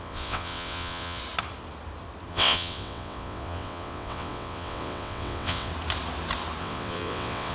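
Workshop sounds from work on a wheel loader's gear assembly: a hiss of about a second near the start, then one loud sharp metallic knock with a short ring about two and a half seconds in, and a few lighter clicks and taps later, over a low steady hum.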